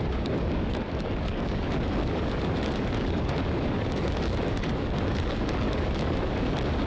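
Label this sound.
wind noise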